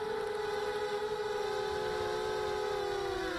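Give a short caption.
Brushless motors and 5x3 propellers of a small FPV quadcopter (SunnySky X2204 2300KV motors) whining steadily, recorded by the onboard camera, with several close pitches beating against each other.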